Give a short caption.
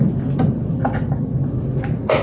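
Handheld lever-type citrus squeezer pressing a lime half.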